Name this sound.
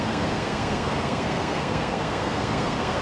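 ambient noise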